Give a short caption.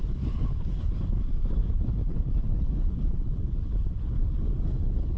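Wind buffeting the microphone over the running single-cylinder engine of a Royal Enfield Himalayan motorcycle under way, a loud, steady low rumble.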